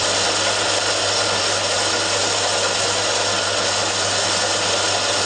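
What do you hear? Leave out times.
Milling machine spindle running steadily while a 6 mm pilot drill bores into a metal block held in a machine vise, a constant motor hum under the cutting noise.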